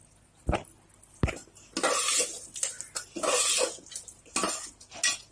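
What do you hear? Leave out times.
A metal spoon scraping and clinking against a pressure cooker pot, stirring the cooked keema.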